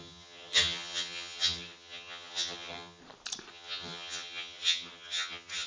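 A person chewing a mouthful of stuffed vegetables and minced meat close to the microphone: irregular mouth clicks and smacks, several a second.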